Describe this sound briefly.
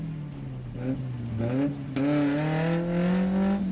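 A 4x4's engine revs in repeated surges, its pitch climbing and falling, as the vehicle tries to reverse out of deep mud and stays stuck.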